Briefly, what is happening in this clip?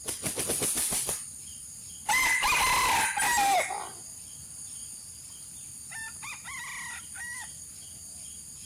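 Wild rooster crowing several times.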